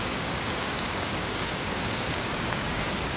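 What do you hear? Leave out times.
Steady rain: an even hiss with scattered sharper ticks of single drops.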